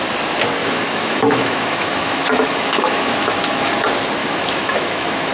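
Komatsu PC78MR-6 compact excavator digging, its engine a steady low noise under irregular sharp clicks and knocks of the bucket working earth and stones, the loudest about a second in.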